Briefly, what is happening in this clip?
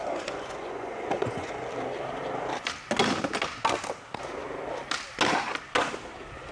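Skateboard wheels rolling on smooth concrete, broken by a dozen or so sharp clacks of the board hitting the floor, several in quick pairs, as tricks are popped and landed.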